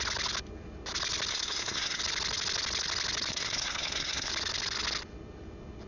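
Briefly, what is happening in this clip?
Scroll saw running, its reciprocating blade cutting through a small wooden figurine with a fast, rattling buzz.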